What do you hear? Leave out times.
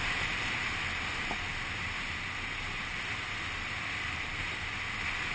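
Wind rushing over the microphone of a camera mounted on a moving motorcycle, with the engine running steadily underneath.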